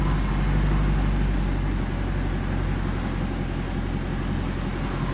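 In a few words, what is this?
car exhaust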